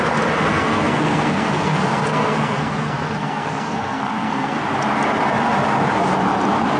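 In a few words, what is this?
traffic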